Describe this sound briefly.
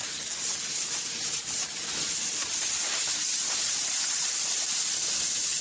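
IVAC industrial vacuum system sucking wet gravel and sand up its hose, a loud steady rushing hiss of air and material.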